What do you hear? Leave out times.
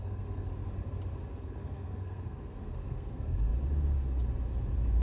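Car driving on a city street.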